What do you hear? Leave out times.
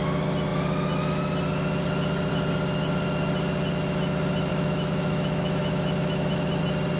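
Haas EC-1600 CNC horizontal mill running with a steady machine hum.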